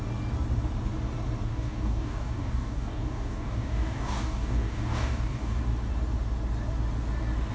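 Road noise heard from inside a moving car: a steady low rumble of engine and tyres. Two oncoming vehicles swish past on the wet road a little over four and five seconds in.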